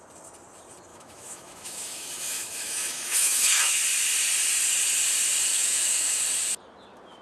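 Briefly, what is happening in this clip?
Air hissing out of a car tyre through its valve as the tyre is let down.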